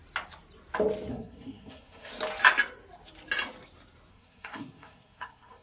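Metal fuel-tank mounting strap knocking and scraping against a truck's metal fuel tank as it is swung into place, several separate clanks with the loudest about two seconds in.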